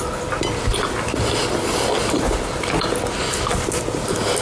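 A person chewing a mouthful of crostata (shortcrust tart): faint, irregular small clicks and mouth sounds.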